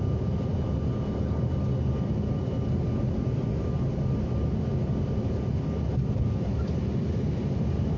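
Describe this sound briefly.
Cabin noise of a Bombardier CRJ900 regional jet at takeoff and climb-out: its two rear-mounted turbofans running at high power, heard as a loud steady rumble with a faint, steady high whine over it.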